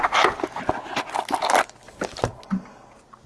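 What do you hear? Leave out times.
A Panini Elite Extra Edition baseball card box torn open and its card packs handled and ripped open.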